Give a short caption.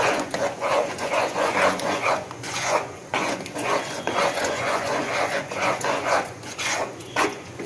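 Green spatula stirring and scraping eggs through onion-tomato masala in a nonstick kadai, with frying sizzle; the strokes come in quick succession.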